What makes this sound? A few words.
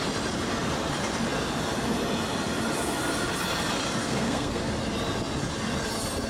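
freight train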